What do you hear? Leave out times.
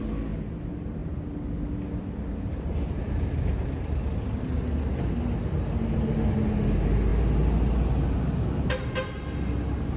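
Road traffic with a city bus passing close by.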